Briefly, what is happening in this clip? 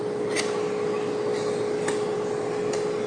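Paper pieces of a paper-craft apple being bent and handled by fingers: faint rustling with a few short crinkles.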